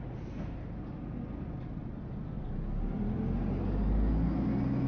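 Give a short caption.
Dennis Dart SLF bus's engine cooling fan, heard from inside the saloon while the bus is moving.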